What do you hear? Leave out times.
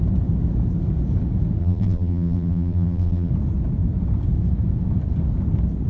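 Steady low rumble of an Airbus A330-300's engines and rushing air heard inside the cabin on final approach, flaps extended.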